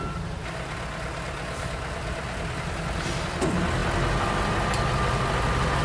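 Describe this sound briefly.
Diesel engine of a Komatsu D31 bulldozer running.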